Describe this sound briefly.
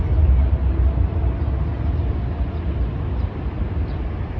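Outdoor street ambience dominated by a steady, uneven low rumble, with a faint hum in the background.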